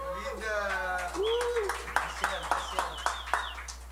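A person's voice, then about six sharp clicks roughly a third of a second apart in the second half.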